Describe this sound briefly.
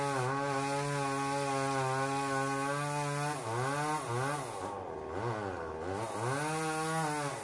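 Two-stroke chainsaw running at high revs, its revs dropping and rising a few times.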